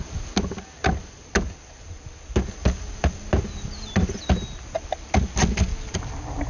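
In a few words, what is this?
bee package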